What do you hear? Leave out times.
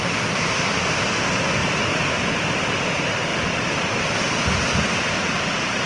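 Ocean surf washing steadily onto a sandy shore: a continuous rushing hiss of breaking waves.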